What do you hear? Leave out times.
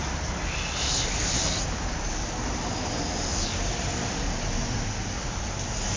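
Steady low rumble of idling cars and traffic, with a few soft rushing swells of noise.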